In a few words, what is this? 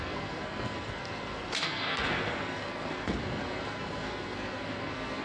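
optical sorter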